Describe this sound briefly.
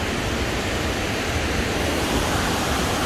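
Burney Falls, a large waterfall, rushing: a steady, even wash of falling water with no breaks.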